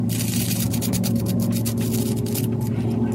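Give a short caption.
Small hand wire brush scrubbing the metal truck (wheel-and-axle frame) of a Tyco HO-scale model train caboose: faint, irregular scratchy strokes, over a steady low hum.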